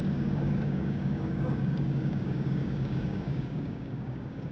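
Vehicle engine running steadily under load, heard from inside the cabin while driving a rough dirt track, with a few light knocks from the body; the engine eases off slightly near the end.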